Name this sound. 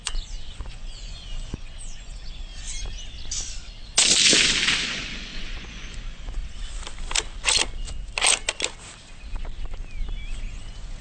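rifle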